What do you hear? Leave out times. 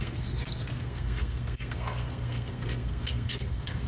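Sharp metallic clicks and clinks of hand tools, a socket ratchet and loose sockets, at a rear disc brake caliper.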